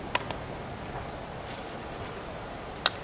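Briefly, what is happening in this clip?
A series of small sharp clicks and snaps, irregularly spaced.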